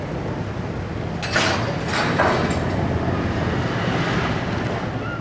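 Berthed car ferry's engine running with its propeller churning the water at the stern: a steady low rumble. About one and a half seconds in, a few brief, louder rushing, clattering sounds rise over it.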